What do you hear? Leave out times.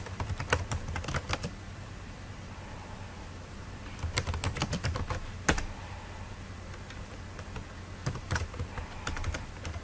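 Typing on a computer keyboard in several short bursts of rapid key clicks with pauses between, over a faint steady low hum.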